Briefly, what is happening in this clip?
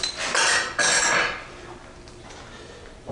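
Mini bike's metal drive chain clinking and rattling as it is worked off the rear sprocket by hand.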